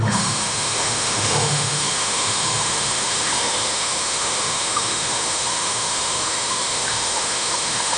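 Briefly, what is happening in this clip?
Early-1960s Crane Sanuro urinal flushed by its Sloan foot-pedal flush valve.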